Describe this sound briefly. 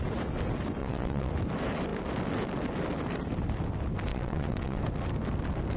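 Steady wind buffeting the microphone while riding at road speed: a dense, even rumble and hiss with no letup.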